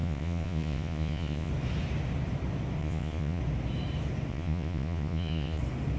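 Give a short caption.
Outdoor background: a steady low rumble, with short high bird chirps scattered through.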